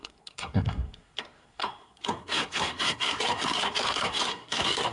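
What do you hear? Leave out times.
Cordless drill spinning a socket on a rear suspension bolt.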